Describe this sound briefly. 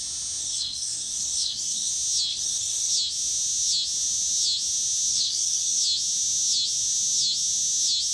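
A male dog-day cicada sings its mating call, a loud, high, shrill buzz.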